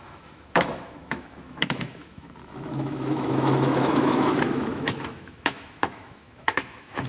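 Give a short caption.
Vertically sliding blackboard panels being pushed along their tracks with a long pole.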